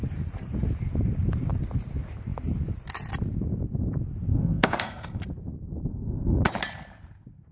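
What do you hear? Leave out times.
Winchester Model 1897 pump-action shotgun firing.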